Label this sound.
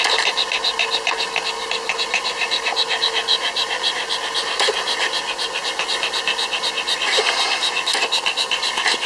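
dog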